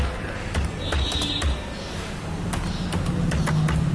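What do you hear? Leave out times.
Computer keyboard keystrokes.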